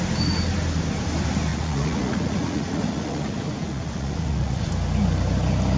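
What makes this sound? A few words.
vehicle engine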